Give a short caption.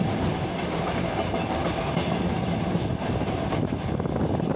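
Passenger train running along the line, heard from aboard: a steady rumble of wheels on rail with occasional clicks over the rail joints.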